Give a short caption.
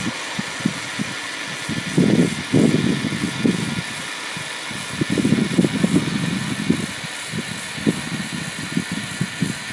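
LEGO Technic car's electric motor and gearbox running steadily as it creeps across gritty concrete, with irregular crunching and clicking from the wheels and gears.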